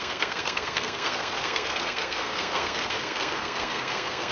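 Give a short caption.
Steady rainfall: an even, unbroken hiss of countless drops, mostly high-pitched with little low rumble.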